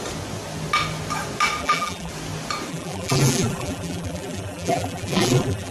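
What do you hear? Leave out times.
A spoon scraping and knocking against a frying pan and bowls, heard as a run of separate clinks and knocks.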